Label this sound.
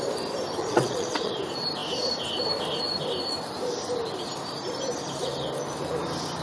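songbird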